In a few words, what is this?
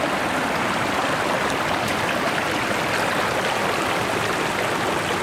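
stream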